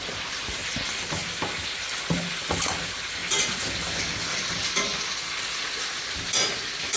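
Manual butterfly-handle can opener cutting around the lid of a large steel tin. Sharp, irregular clicks and snaps as the key is turned, over a steady background hiss.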